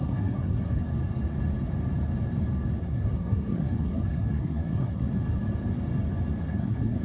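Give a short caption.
Jet airliner cabin noise at a window seat over the wing: a steady, loud low rumble of engines and rushing air, with a faint high steady whine above it.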